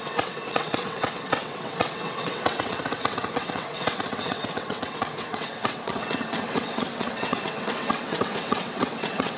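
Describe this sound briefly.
Railroad motorcar's small engine running steadily with a rapid, even beat, heard from on board, loud and overbearing, as the car rolls along the track. Frequent sharp clacks stand out over it, the wheels over rail joints.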